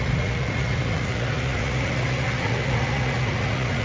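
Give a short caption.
Steady low mechanical hum with a thin steady high tone above it, even and unbroken throughout.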